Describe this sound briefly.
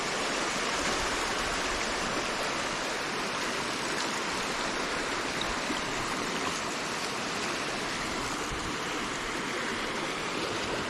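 Shallow river running fast over rocks, a steady rush of riffle water.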